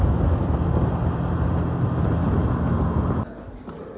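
Motorcycle engine running with loud wind rushing over the microphone, heard from the pillion seat while riding. It cuts off abruptly near the end.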